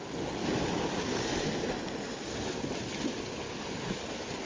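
Ocean surf washing against the shore, a steady rushing noise, with two small knocks near the end.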